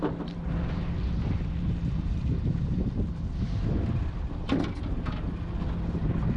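Wind buffeting the microphone over the steady low hum of a boat's outboard motor running at low speed, with a few light knocks around four and a half seconds in.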